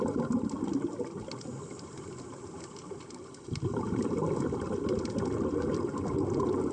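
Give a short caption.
Scuba diver breathing through a regulator, heard underwater.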